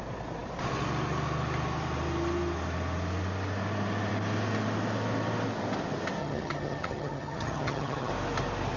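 Diesel engine of a milk tanker lorry heard from inside the cab while driving, a steady low drone that starts abruptly about half a second in. The engine note changes near the end, with a few light ticks just before.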